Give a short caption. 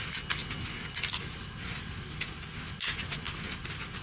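Rusty steel hand vise being worked by hand: scattered metal clicks and clinks as it is handled and its screw is turned with pliers.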